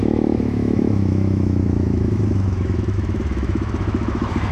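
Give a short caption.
Small single-cylinder four-stroke pit bike engine running under way, its pitch rising and falling with the throttle.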